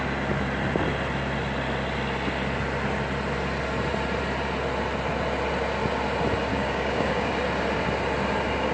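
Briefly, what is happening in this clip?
Pressure washer spraying the hull of a boat hanging in a travel hoist, a steady loud hiss, to clear off oysters, mussels and seaweed before antifouling.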